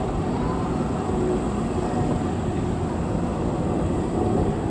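Low-floor articulated tram passing close by on snowy street tracks: a steady rumble of wheels and running gear.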